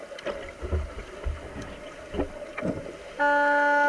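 Heard underwater: irregular dull thuds and knocks of water churned by players and fins close by. About three and a half seconds in, a loud, steady, single-pitched horn blast starts; this is the underwater signal horn used to stop play in underwater rugby.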